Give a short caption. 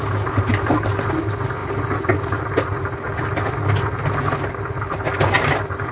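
A steady low mechanical hum, with scattered clicks and rustles of plastic being handled.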